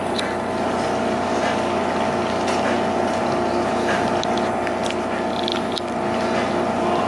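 A motor running steadily with an even, humming drone. Three short sharp clicks come in the second half.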